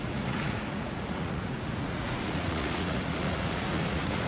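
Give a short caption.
Wind buffeting the microphone over choppy river water washing and slapping, a steady rushing noise that swells in gusts a few times.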